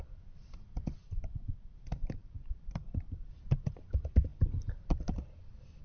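Computer keyboard typing: a run of irregularly spaced keystrokes.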